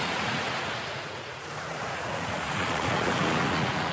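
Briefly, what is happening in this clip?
Ocean surf washing onto a beach.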